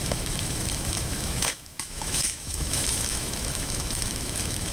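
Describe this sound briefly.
Steady patter of light rain.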